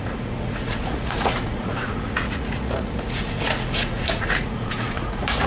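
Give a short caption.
Pages of a large glossy photo book being handled and turned: scattered soft paper rustles and light crackles.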